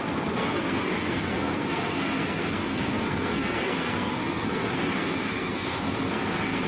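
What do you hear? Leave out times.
A long freight train passing close by at speed.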